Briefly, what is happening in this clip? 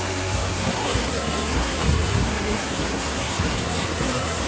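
Steady rushing of flowing river water, an even, unbroken wash of water noise.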